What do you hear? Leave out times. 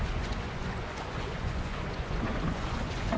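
Shallow floodwater running steadily across a paved road, with wind noise on the microphone.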